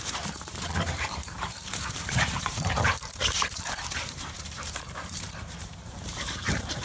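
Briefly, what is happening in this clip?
Two pit bulls play-fighting, making irregular short dog noises mixed with scuffling, in a steady run of brief sounds throughout.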